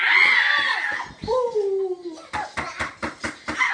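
Children shrieking and laughing in play: a loud high-pitched squeal in the first second, a falling cry, then a quick run of short laughs near the end.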